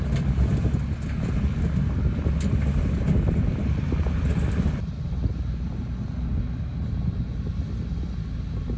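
Diesel engine of a loaded dump truck running as the truck drives, mixed with wind rumbling on the microphone. Around the middle the sound changes abruptly and becomes duller.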